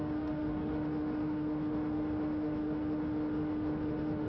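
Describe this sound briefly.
Jet airliner's turbofan engine heard loud from inside the cabin beside the wing while climbing after takeoff: a steady drone with a strong humming tone.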